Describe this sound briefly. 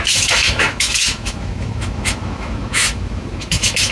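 Maltese dog sniffing hard in short, irregular bursts as it hunts for its ball.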